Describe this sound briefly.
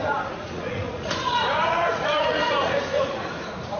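Shouting voices in a large hall during a kickboxing bout.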